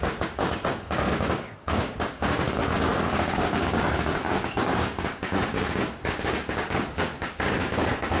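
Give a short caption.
A long string of firecrackers going off on the ground.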